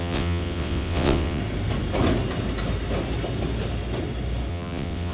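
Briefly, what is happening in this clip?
Two-car electric train rolling slowly over depot trackwork.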